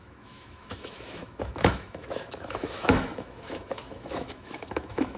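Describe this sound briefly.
Cardboard boxes and plastic-wrapped parts being handled and moved about: rustling and light clicks.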